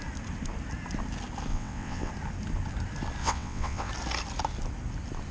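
Footsteps on a wet tarmac path with irregular light clicks and scuffs, over a low rumble of wind and handling noise on the microphone.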